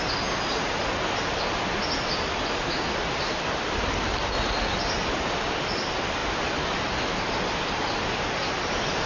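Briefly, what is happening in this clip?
Steady rush of a small rainforest stream flowing.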